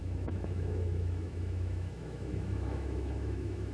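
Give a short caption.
Steady low rumble.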